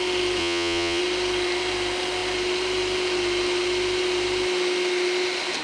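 Quigg smoothie maker's motor running at full speed, blending raspberries, rum, syrups and crushed ice into a daiquiri, with a loud, steady whine. Near the end the motor stops and winds down, its pitch falling.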